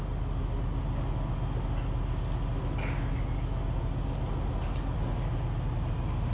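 Wind rumbling steadily on the camera microphone, with a few faint clicks.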